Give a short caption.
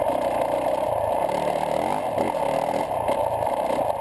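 Yamaha YZ450F motocross bike's single-cylinder four-stroke engine running as it is ridden along a dirt trail, the engine note rising and falling with the throttle.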